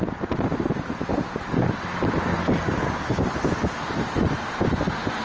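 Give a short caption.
Steady road and tyre noise of a moving car with wind rushing past.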